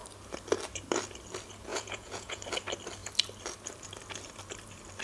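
Close-miked crunchy chewing of a bite of pickled cucumber: a string of small crunches and wet clicks.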